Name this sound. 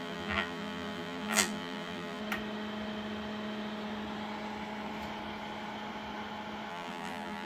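pedestrian signal ticker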